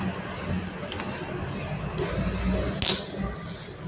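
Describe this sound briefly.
Small handling sounds while a wire is soldered onto a cylindrical lithium battery cell with an electric soldering iron.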